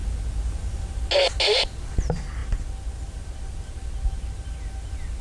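A bird gives two short harsh calls back to back a little over a second in, followed by a thin falling whistle, over a low steady rumble.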